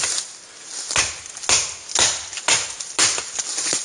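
Cold Steel Trailmaster's thick blade chopping into a dead quaking aspen trunk to notch it: five sharp blows at a steady rhythm, about two a second.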